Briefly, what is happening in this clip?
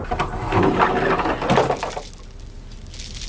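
Metal chain rattling and clinking.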